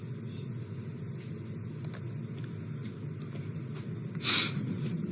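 Steady low background rumble of room or line noise, with a faint click about two seconds in and a short burst of hiss about four and a half seconds in.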